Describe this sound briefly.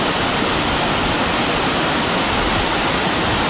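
A waterfall pouring down stepped rock ledges into a shallow pool: a steady rush of water, unbroken throughout.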